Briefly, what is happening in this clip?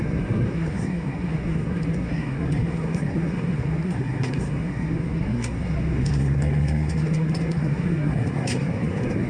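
Diesel passenger train running, heard from inside the carriage.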